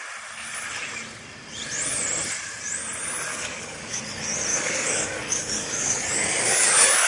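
Radio-controlled model cars racing on an asphalt track, their motors making a high whine that rises and falls in pitch over and over as they speed up and slow down, loudest about six and a half seconds in.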